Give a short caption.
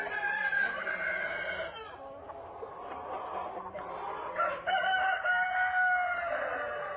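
Exhibition-type Rhode Island Red roosters crowing.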